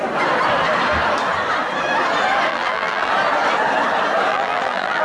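Audience laughter from many people at once, a steady crowd laugh that starts abruptly and cuts off suddenly, like an edited-in laugh track.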